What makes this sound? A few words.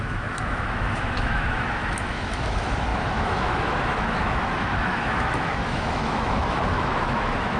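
engine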